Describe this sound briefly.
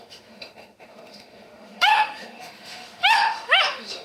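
Saint Bernard puppy barking.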